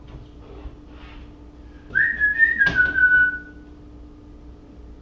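A man whistling one long note that slides up about two seconds in, then falls slowly. A click comes partway through the note, and a faint steady hum runs underneath.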